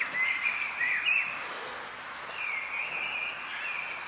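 Songbird singing: two high warbling phrases, the second beginning about two and a half seconds in, over faint outdoor background noise.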